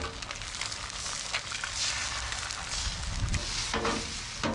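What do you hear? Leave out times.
Eggs sizzling on the hot steel top of a Blackstone griddle.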